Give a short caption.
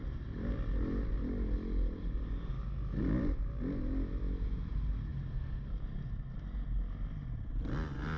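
Dirt bike engine heard from onboard the bike, revving up and down over and over as it rides a motocross track, its pitch rising and falling with the throttle.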